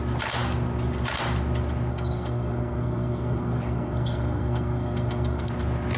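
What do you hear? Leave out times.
Six sharp double clicks over a steady low hum.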